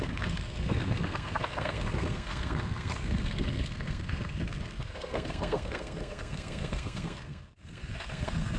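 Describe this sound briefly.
Wind buffeting the microphone during a bicycle ride on a rough trail, with scattered clicks and rattles over the bumps.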